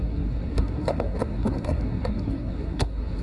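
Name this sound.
urban ambience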